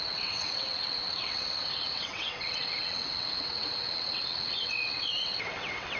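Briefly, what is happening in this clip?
Outdoor evening chorus of insects: a steady high-pitched trill that runs on with short breaks.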